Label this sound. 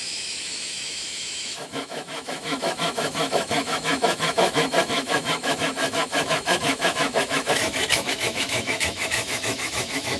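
hand saw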